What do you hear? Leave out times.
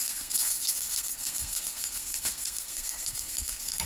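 Small metal fishing lure rubbed back and forth by hand on fine 1000-grit sandpaper, a quick run of short scratching strokes: the finishing sanding that polishes the metal to a shine.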